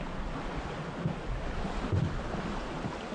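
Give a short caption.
Water rushing and lapping along a small sailboat's hull as it sails through choppy water, with wind buffeting the microphone. A few short dull thumps.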